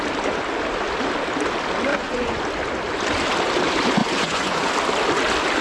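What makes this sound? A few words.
river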